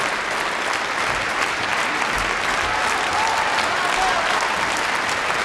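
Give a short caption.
Audience applauding steadily in a concert hall.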